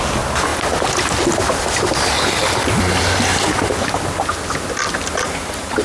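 Water lapping against the hull of a small fishing boat, with scattered light splashes and clicks over a faint steady low rumble.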